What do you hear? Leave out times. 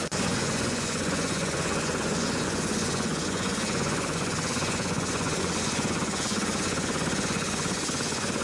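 Sikorsky Seahawk helicopter running on the ground with its rotors turning.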